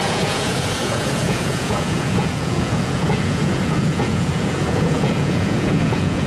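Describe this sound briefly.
Steam-hauled passenger train approaching and passing, growing steadily louder.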